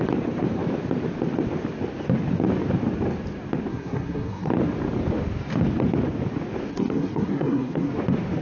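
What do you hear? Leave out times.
Fireworks display.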